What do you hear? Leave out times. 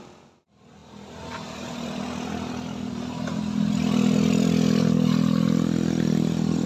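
Cars and motor scooters driving up a steep hill one after another, their engines pulling hard and revving as each passes.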